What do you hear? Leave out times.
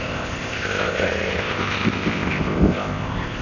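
Motor scooter and motorcycle engines running at speed, a steady low rumble.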